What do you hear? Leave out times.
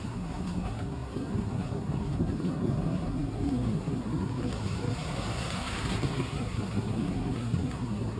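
Wind and road rumble on a handlebar-mounted GoPro Hero 2 riding on a moving bicycle: a loud, steady low rumble mixed with city traffic.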